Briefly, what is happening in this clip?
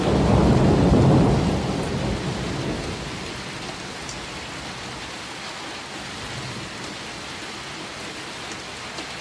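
Steady rain with two long rolls of thunder.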